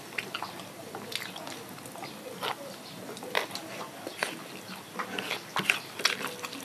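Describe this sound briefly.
Close mouth sounds of a person eating rice and chicken curry by hand: chewing, with many short irregular clicks and smacks.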